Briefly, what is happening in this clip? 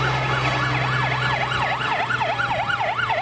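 Several fire engine sirens sounding at once as a column of fire trucks passes.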